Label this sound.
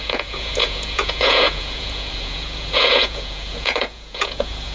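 transistor radio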